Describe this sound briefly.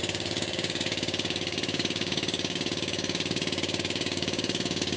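Outrigger fishing boat's inboard engine running steadily.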